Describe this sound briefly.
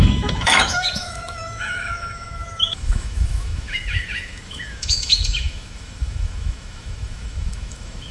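Birds chirping on and off in short high calls.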